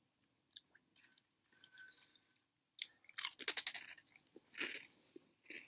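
Close-up chewing of crunchy veggie straws: scattered small crackles, then a loud run of crunching about three and a half seconds in and a shorter burst a second later.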